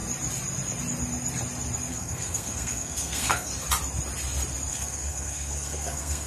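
Steady high-pitched trilling of night insects such as crickets, with a low rumble underneath and a couple of sharp clicks about halfway through.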